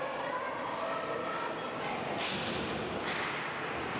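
Ice hockey play in an indoor rink: skates scraping the ice, with two sharp hisses about halfway through, over a steady rink din with stick and puck knocks and onlookers' voices.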